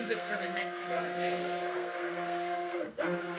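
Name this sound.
stick blender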